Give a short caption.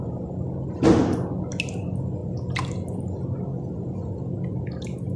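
Small water sounds of goldfish feeding at the surface of a bowl: scattered drips, splashes and clicks.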